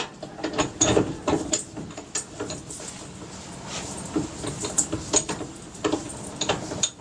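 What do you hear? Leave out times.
Machine vise on a mill-drill table being wound open by hand, giving irregular metallic clicks and clunks from the handle and lead screw.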